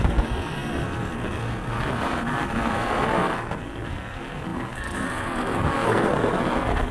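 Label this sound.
wind noise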